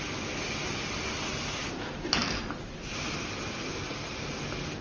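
Spray-paint can spraying faintly in two hisses of about two seconds each, with a short break and a single click between them.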